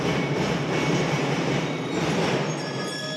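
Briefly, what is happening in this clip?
School drum and bugle corps playing: massed drums beating a steady rhythm under bugle chords.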